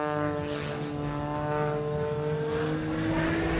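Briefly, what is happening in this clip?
Edge 540 aerobatic plane's six-cylinder Lycoming engine and propeller running hard through an aerobatic display, the note shifting in pitch with the manoeuvres.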